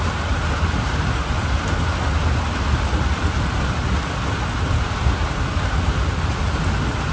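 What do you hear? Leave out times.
Steady rain falling with rolling thunder.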